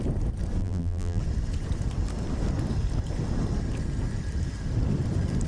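Wind buffeting the camera microphone: a steady low rumble with a few faint ticks over it.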